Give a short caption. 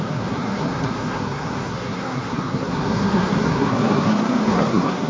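John Deere 8R tractors' diesel engines and the KMC peanut pickers they pull run steadily.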